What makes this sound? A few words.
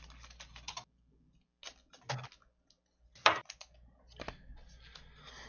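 clicking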